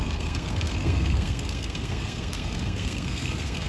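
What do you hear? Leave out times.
Steady low rumble of a motor vehicle's engine and road noise, swelling and easing a few times.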